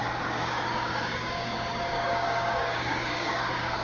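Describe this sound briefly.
Steady blowing air noise from a fan-driven blower, with a constant low hum underneath.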